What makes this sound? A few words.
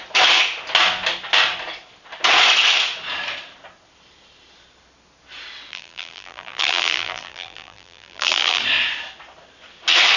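ball bearing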